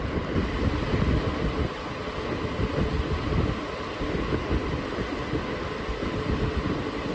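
Alstom NS-93 rubber-tyred metro train running through a tunnel, heard from inside the car: a steady rumble with a faint steady whine over it.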